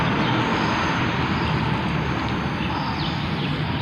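Steady background room noise with a few faint, short, high falling chirps around the middle.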